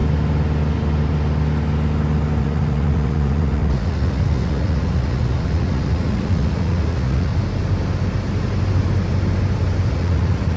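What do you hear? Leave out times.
Steady drone of a light propeller aircraft's engine heard from inside the cabin in flight, with a low, even hum.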